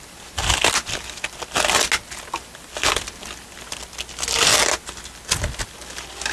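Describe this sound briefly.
Plastic packaging wrap crinkling and rustling in scattered short bursts as it is unwrapped by hand.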